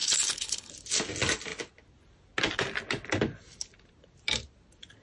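Costume jewellery clinking and rattling as glass beads, chains and pendants are handled in a tub. It comes in two spells of clatter, then a single sharp click near the end.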